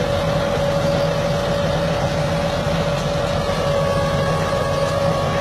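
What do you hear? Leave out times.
An engine running steadily at constant speed, with a steady whine over its hum.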